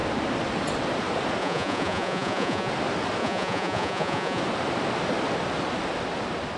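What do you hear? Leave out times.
Steady rushing of a mountain stream.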